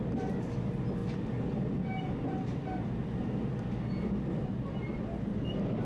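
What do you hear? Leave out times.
Running noise inside a JR Central 313 series 8000 subseries electric train car under way.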